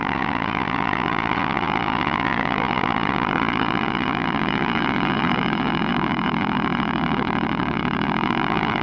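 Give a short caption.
Tractor's diesel engine working hard under load while towing a stuck 4x4 through deep snow, its revs and loudness rising gradually as it pulls.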